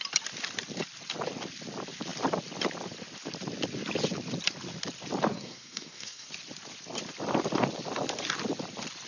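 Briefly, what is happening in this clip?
Sticks and branches being pulled out of a beaver dam by hand while standing in the stream: irregular crackling and snapping of wood with splashing and sloshing water, and water trickling through the dam. Wind buffets the microphone at times.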